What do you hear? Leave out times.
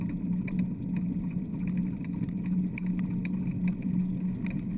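Dryland dog rig rolling fast over wet sand: a steady low rumble with a constant light rattling, heard through a camera mounted on the rig.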